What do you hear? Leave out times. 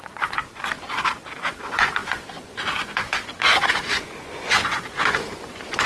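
Hard plastic toy parts of a Hasbro Tatooine Skiff being handled and fitted together: scraping and rubbing with repeated small clicks as a side panel is worked onto the hull.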